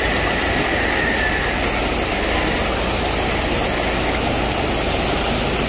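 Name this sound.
vehicle engine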